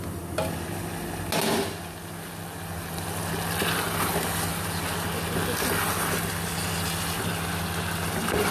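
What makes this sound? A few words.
stirring pot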